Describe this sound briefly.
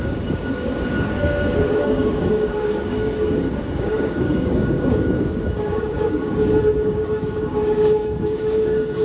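Hakone Tozan Railway's oldest electric railcar running, heard from on board.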